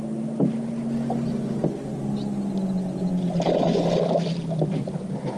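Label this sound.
hum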